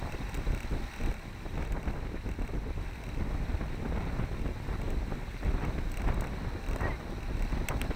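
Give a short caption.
Wind buffeting the microphone of a bicycle-mounted camera riding in a group of road cyclists, a steady low rumble.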